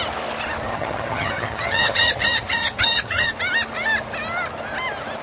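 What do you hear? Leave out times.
Seabird colony of terns and gulls calling in a dense overlapping chorus.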